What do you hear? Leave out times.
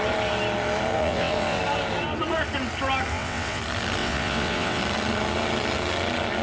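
Several full-size pickup trucks' engines revving hard and unevenly, their pitch climbing and dropping again and again as they push against each other.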